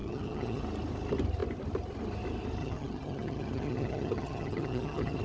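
Suzuki Avenis 125 scooter's single-cylinder engine running steadily at low speed over a rough dirt track, with short knocks and rattles from the bumps.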